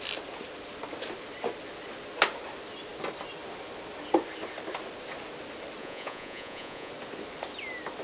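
A handful of sharp clicks and taps from the plastic windshield cowl panel being handled and fitted into place, the loudest about two and a half and four and a half seconds in, over a steady background hiss.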